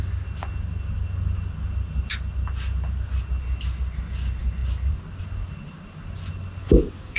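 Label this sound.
clicks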